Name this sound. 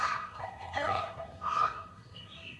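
chicken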